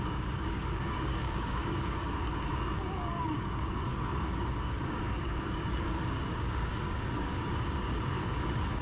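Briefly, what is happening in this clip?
Yamaha FZ25 motorcycle running at road speed, its single-cylinder engine under a heavy, steady rush of wind on the helmet or bike-mounted camera's microphone.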